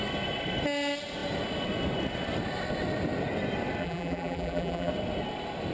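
Fire engine (water tender) on the move, heard from inside its cab: a steady, loud rumble of engine and road noise, with a short horn toot about a second in.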